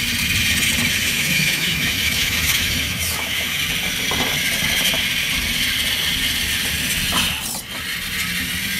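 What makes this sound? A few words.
robot motor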